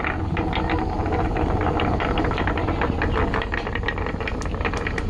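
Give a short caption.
Glass marbles rolling and clattering down wooden and plastic marble-run tracks. Many quick small clicks and knocks sit over a steady rolling rumble.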